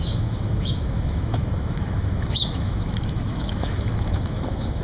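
Small birds chirping now and then, a few short high chirps with the loudest about two seconds in, over a steady low background rumble.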